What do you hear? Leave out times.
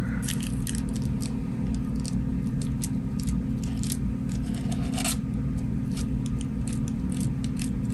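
Metal palette knife scraping modeling paste across a plastic stencil: faint, scattered short scrapes and taps.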